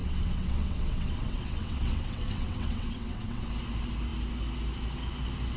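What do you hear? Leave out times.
Scania OmniCity double-decker bus's five-cylinder 9-litre diesel engine running steadily with a low rumble as the bus drives along, heard from inside the passenger saloon.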